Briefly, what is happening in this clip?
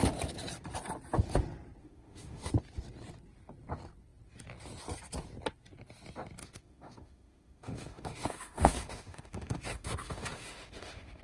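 Paper pages of a coloring and activity book being turned and handled, rustling and crinkling in irregular bursts with short taps and clicks.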